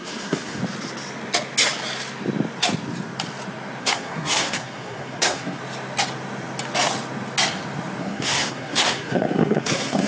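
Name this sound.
shovel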